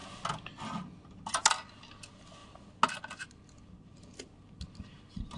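Screwdriver loosening a screw on a steel PC case, with scattered small metallic clicks and clinks; the sharpest come about one and a half seconds in and again about a second later.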